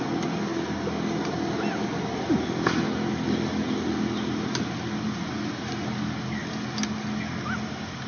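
Steady low hum of a motor running, with a few faint clicks and a handful of short, high rising chirps.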